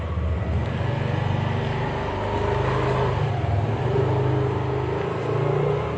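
A motor vehicle's engine running with a steady, slightly wavering hum that fades a little near the end.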